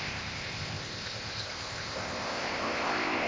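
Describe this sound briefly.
Tyres hissing on a rain-soaked road as a bus and a car pass close by, with a low engine hum beneath.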